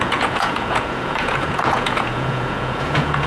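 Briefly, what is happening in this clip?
Keystrokes on a computer keyboard: irregular bursts of typing as a command is entered.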